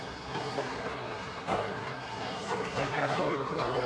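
Several 1/10-scale electric 2WD stadium trucks racing on an indoor dirt track, their motors running as they pass, with voices in the background.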